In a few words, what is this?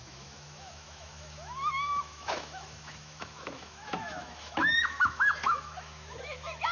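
human voice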